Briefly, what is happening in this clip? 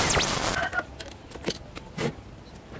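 Angle grinder with a cut-off disc, mounted on a homemade sliding guide, cutting through steel plate with a loud, steady grinding hiss.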